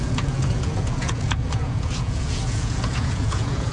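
Metal spatula scraping and clacking on a steel griddle as a scrambled egg mixture is chopped and pushed around, in irregular sharp strikes a few times a second, over a steady low rumble.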